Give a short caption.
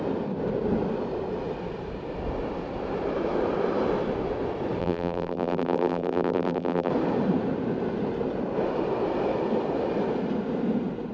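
Long freight train of covered wagons rolling past close by.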